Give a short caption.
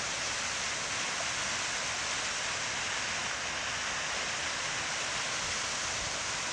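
Large multi-jet fountain splashing steadily, its jets falling back into the basin.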